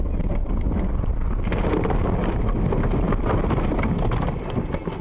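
Car sliding off a snowy road and rolling over into deep snow: a rush of crunching, knocking and scraping from about two seconds in, fading near the end, heard from inside the car.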